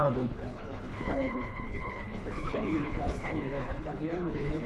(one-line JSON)
{"title": "Night Walk, Aldeburgh, Suffolk, UK - Walk", "date": "2021-07-08 22:21:00", "description": "Beginning and ending near The White Hart pub this walk at 10pm records the end of a sunny day in a town now quiet. Some voices, snatches of a football game on TV through open windows, gulls and the occasional car.", "latitude": "52.15", "longitude": "1.60", "altitude": "9", "timezone": "Europe/London"}